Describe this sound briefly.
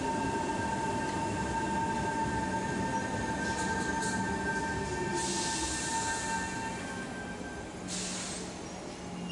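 Electric metro train with GTO traction equipment running in and braking to a stop. Its electric whine falls steadily in pitch as it slows, over steady high tones.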